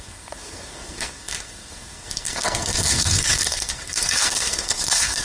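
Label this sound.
foil wrapper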